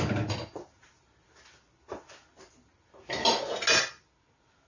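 Kitchenware clattering: a metal pot knocks on a gas stove's grate, followed by a few small clicks. A longer, louder clatter comes a little past three seconds in.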